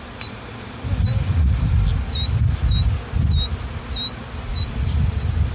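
Honey bees from a swarm buzzing around an open hive box as frames are handled. A low gusty rumble comes and goes from about half a second in. A short high chirp repeats about twice a second throughout.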